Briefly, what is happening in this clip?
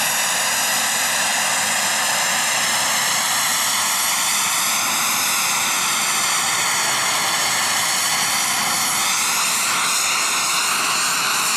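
ENJET E160 model jet turbine in a Pilot-RC J10-B running steadily and holding the jet in a nose-up hover: a loud turbine whine over a rushing exhaust. The whine rises slowly in pitch.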